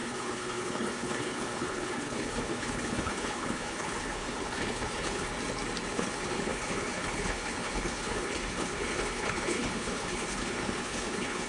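Sunbeam MixMaster Heritage Series stand mixer, a 350-watt motor, running steadily with its standard beaters creaming softened butter in the bowl. The sound turns rougher about two seconds in as the beaters work into the chunks of butter.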